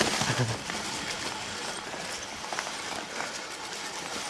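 Fat tires of an electric bike rolling over dry leaves on a bumpy dirt trail: a steady rough noise with scattered small knocks and rattles from the bike.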